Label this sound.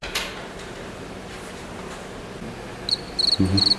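cricket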